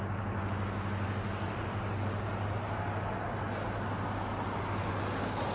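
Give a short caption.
Steady low mechanical hum under a constant rushing noise, outdoor industrial or roadway din.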